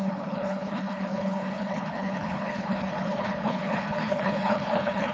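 Diesel locomotives of a passing Union Pacific freight train running, a steady engine sound that holds an even level.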